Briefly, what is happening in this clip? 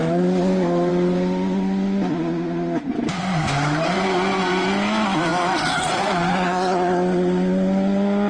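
Volkswagen Polo GTI R5 rally car's turbocharged 1.6-litre four-cylinder engine revving hard at full throttle, its pitch climbing and dropping as it changes gear through the corners, with sharp cracks when the throttle lifts. It is heard on several separate passes.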